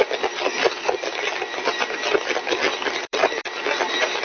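Single-stage axial compressor test rig running at full design speed: a steady mechanical noise with crackling and a faint steady whine. The sound cuts out briefly twice a little past three seconds in.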